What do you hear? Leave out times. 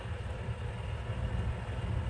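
Steady low rumble of a car moving slowly: engine and road noise, swelling slightly now and then.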